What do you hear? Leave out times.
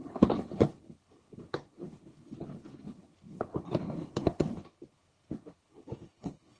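Cardboard shipping box being pulled and torn open by hand.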